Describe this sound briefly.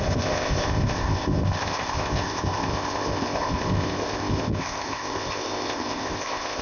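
Truck-mounted drilling rig's engine running steadily.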